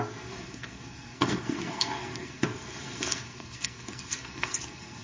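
Old toothbrush scrubbing oily grime around a lawn mower's crankcase drain plug: a series of short, irregular scrapes and ticks.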